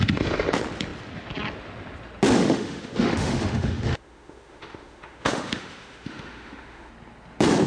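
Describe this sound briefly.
Megaton Bombs aerial firework shells bursting.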